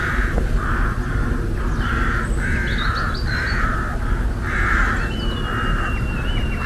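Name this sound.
crow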